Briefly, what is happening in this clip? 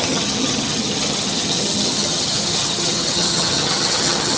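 Mountain waterfall, white water rushing steeply over boulders close by.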